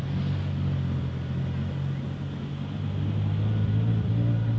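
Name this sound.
car engine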